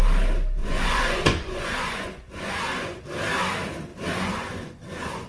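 Spindle head carriage of a homemade CNC mill pushed back and forth by hand along its steel X-axis rails, the linear bearings rolling and rubbing in even strokes that swell and fade about once a second. There is a single click just before the second stroke ends.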